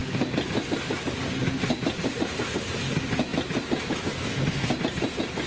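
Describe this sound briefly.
Loaded coal train's hopper cars rolling past at slow speed, steel wheels clicking steadily over the rail joints over a continuous rumble.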